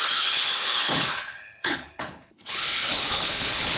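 Circular saw crosscutting a walnut board. The saw winds down about a second in, and after a click and a short break it starts again with a slightly rising whine and cuts on.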